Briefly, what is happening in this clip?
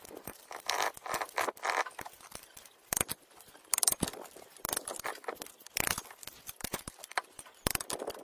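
Metal parts of a van's front wheel hub and brake disc being handled and taken apart: scattered clinks, knocks and scrapes.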